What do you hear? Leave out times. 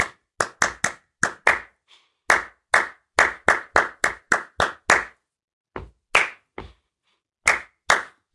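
One person clapping a written rhythm in 3/4 time: uneven groups of sharp hand claps mixing eighths, triplets and quick sixteenth-note runs.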